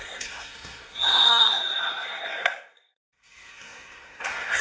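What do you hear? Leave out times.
Indoor volleyball rallies in a gym hall: the ball being struck and bouncing, players calling out, and three short referee whistle blasts.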